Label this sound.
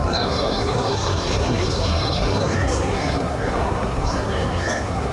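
bird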